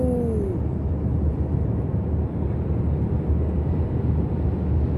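Steady road and engine noise inside a car's cabin at highway speed, a low even rumble with no changes.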